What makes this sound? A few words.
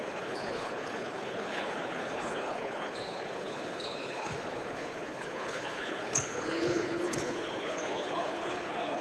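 basketball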